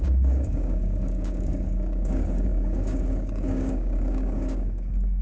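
A car driving, heard from inside the cabin: steady engine and road rumble, with faint ticks recurring a little more than once a second.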